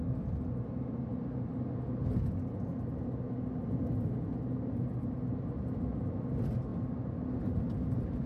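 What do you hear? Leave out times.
Car driving at a steady speed, heard from inside the cabin: a steady low rumble of engine and tyres on the road, with a few faint ticks now and then.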